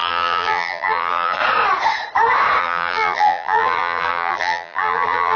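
Toddler crying in a crib: about five long, high-pitched wails, each broken off by a quick breath.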